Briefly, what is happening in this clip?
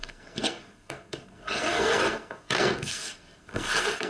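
Hands sliding fabric and a clear acrylic quilting ruler over a cutting mat: a few short rubbing swishes with faint light clicks.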